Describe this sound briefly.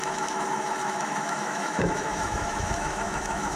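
Steady hum of a distant boat motor heard underwater, holding a few steady tones over a hiss.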